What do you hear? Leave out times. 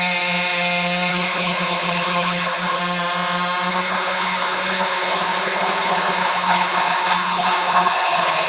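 Two-stroke Husqvarna 550 XP chainsaw engines running at full throttle, cutting through logs with .325 full-chisel chain.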